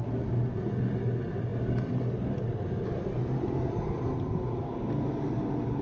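RiMO electric go-kart driving at speed: a steady low rumble with a constant hum underneath and no engine revving.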